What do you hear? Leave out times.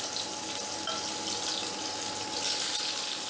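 Fish slices sizzling steadily as they shallow-fry in hot mustard oil in a nonstick pan, with a few light clicks of a slotted spatula against the pan.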